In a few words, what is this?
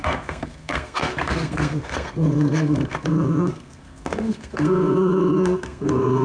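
dog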